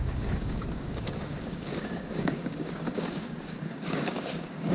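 Footsteps on loose, rounded river cobbles, stones clicking and shifting underfoot, with wind rumbling on the microphone that eases after about a second and a half.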